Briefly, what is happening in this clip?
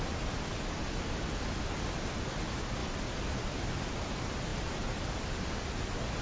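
Steady pink noise, an even soft static hiss like a radio not tuned to a station, unchanging throughout.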